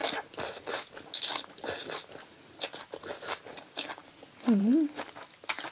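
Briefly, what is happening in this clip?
Close-miked eating sounds: chewing a mouthful of rice noodles, fresh herbs and chicken feet, with many short crisp crunches and wet mouth clicks.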